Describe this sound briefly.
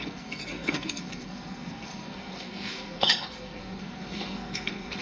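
Metal clanks and clinks of a DC water pump's finned aluminium motor housing being handled and fitted down over the rotor onto the pump body.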